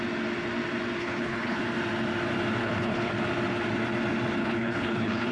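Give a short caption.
Steady whirring hum and hiss of a kitchen fan running.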